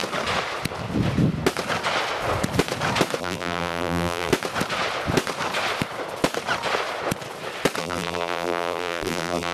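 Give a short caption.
A Vittali Supremo 25-shot firework barrage cake firing.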